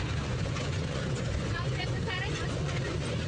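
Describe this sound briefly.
Steady engine and road drone inside a moving coach bus, with a low hum and a level tone.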